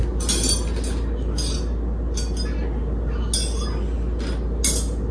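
Metal silverware clinking against other pieces and the dishwasher's cutlery basket as a toddler pulls utensils out one by one: about six short, light clinks at uneven intervals.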